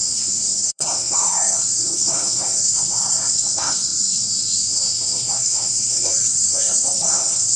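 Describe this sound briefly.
Steady high-pitched buzzing of an insect chorus.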